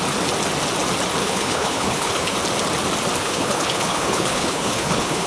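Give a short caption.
Steady rain falling: a constant, even patter of many small drops that never lets up.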